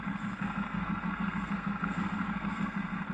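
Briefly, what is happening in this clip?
A motorcycle engine revs.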